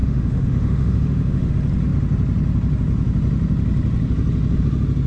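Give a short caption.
Honda Africa Twin's parallel-twin engine under way.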